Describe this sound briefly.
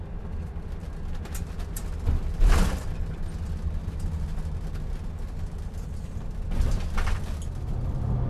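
Engine and road noise inside a moving motorhome's cab: a steady low drone.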